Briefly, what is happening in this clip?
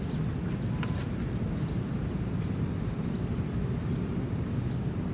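Outdoor ambience: a steady low rumble of background noise, with small birds chirping repeatedly and faintly above it.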